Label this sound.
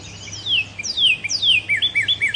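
northern cardinal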